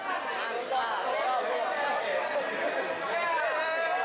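Crowd chatter: many voices talking at once, overlapping and indistinct, with no drumming.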